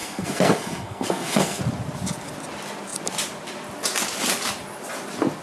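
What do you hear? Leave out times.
Sneakers being handled and set down on their cardboard shoebox: scattered soft knocks, taps and rustles.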